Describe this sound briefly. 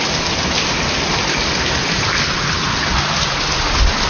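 Steady, rain-like patter of water dripping and trickling from the cave's rock overhang, with a few soft taps.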